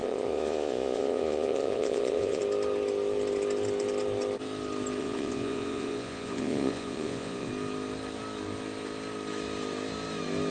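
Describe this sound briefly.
Komatsu PC01-1A micro excavator's small gasoline engine running steadily while the machine travels on its tracks.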